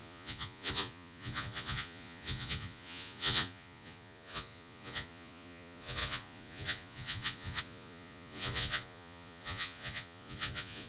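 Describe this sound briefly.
Typing on the small keyboard of a Poqet PC pocket computer: sharp key clicks in irregular runs, broken by short pauses.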